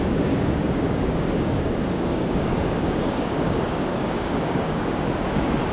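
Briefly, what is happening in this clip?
Ocean surf breaking and washing up a sandy beach.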